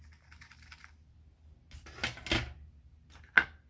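Light taps and clicks from handling a watercolor brush and a plastic paint palette: faint scratching at first, a couple of taps about two seconds in, and one sharp click near the end.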